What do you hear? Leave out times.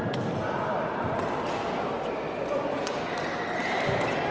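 Badminton rackets striking shuttlecocks in rallies, sharp clicks again and again, over the steady chatter of players in a large echoing sports hall.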